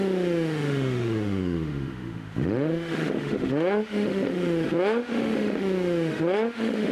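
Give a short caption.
Nissan 350Z's 3.5-litre VQ35DE V6 exhaust with the stock catalytic converters, revved repeatedly from idle.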